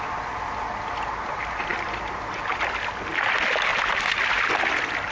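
Water splashing and sloshing at the bank as a hooked carp is brought to the landing net, a loud churning burst lasting about a second and a half from a little past halfway, over steady background noise.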